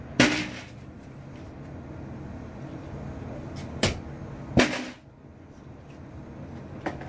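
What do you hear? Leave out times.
Rolls of pennies being cracked open on a counter.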